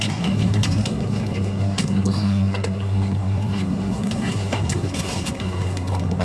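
Steady low hum inside a running car, with scattered small clicks and rustles of eating and of handling food and a plastic water bottle.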